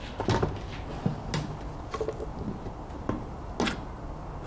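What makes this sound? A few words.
handling noise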